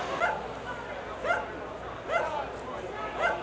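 A dog barking, four short barks about a second apart, over crowd chatter.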